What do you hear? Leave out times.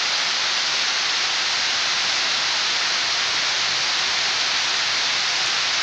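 Steady rain falling during a thunderstorm: an even, unbroken hiss with no thunder.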